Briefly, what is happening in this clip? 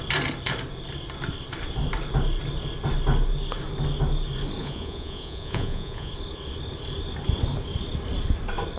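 Stainless steel still parts clinking and a clamp fitting rattling as the condenser is fitted onto the top of the column.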